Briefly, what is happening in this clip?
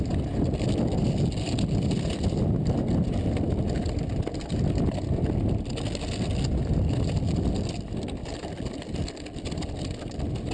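Mountain bike ride noise picked up by a camera on the rider: tyres rumbling and crunching over loose volcanic rock and gravel, with the bike and camera rattling.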